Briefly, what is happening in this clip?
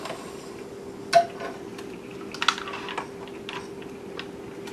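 Irregular metallic clicks and clatter from a tennis racquet stringing machine as string is pulled, tensioned and clamped, over a steady hum.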